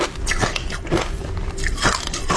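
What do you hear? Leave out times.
Close-miked crunching and chewing of shaved ice, a dense run of crisp, irregular crunches as mouthful after mouthful is bitten and chewed.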